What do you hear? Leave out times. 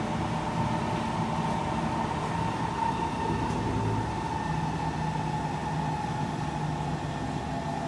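Kawasaki C151 metro train running on its line, heard from inside the car: steady wheel and running noise with a traction-motor whine that drifts slightly lower in pitch as the train slows on its approach to a station.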